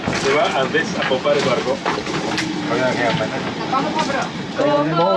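Indistinct crew voices inside a yacht's cabin, with scattered knocks and clatter. About four and a half seconds in, a person starts singing.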